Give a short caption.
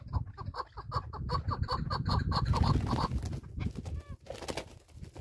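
Partridges calling.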